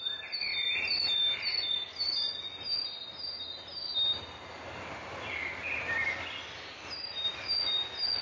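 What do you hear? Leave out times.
Birdsong ambience: rapid series of high, repeated chirps over a soft outdoor hiss.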